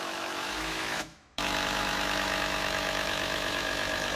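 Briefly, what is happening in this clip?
Cordless drill driving long screws into the timber rafters.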